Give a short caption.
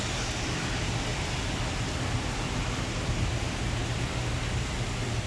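Steady rain falling, an even hiss, over the low rumble of traffic on a wet road.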